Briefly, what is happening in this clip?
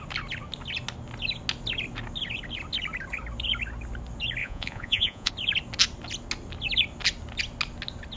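A pair of pet budgerigars chattering with rapid, rising and falling chirps and warbles.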